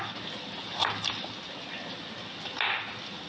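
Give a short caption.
Kitchen knife chopping garlic cloves and fresh ginger on a wooden cutting board.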